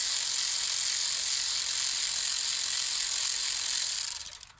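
Loud, steady rushing hiss with no pitch to it, fading out about four and a half seconds in.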